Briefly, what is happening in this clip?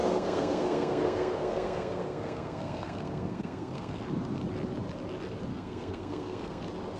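Steady wind and road noise on a police dashcam microphone at the roadside.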